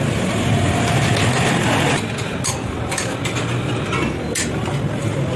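A rushing noise that builds for about two seconds and stops abruptly. It is followed by three sharp taps from hand tools (hammer and wire snips) working a small wooden frame with wire mesh.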